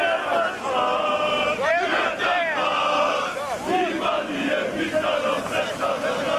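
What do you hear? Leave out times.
Large crowd of marchers chanting and shouting together, many voices overlapping at a steady, loud level.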